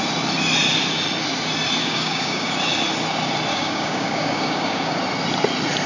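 Steady outdoor background noise, a low hum and hiss with faint high-pitched tones, and a few small clicks near the end.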